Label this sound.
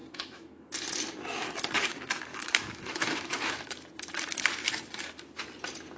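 plastic packaging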